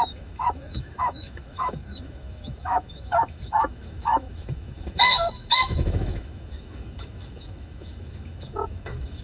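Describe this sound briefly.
Common pheasant hen with her newly hatched chicks.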